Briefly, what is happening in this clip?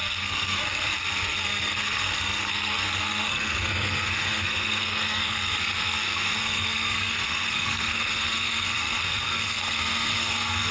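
Suzuki GSX-R sport bike's inline-four engine running steadily at highway cruising speed, heard under heavy wind rush on the bike-mounted microphone; the engine note drifts slowly up and down.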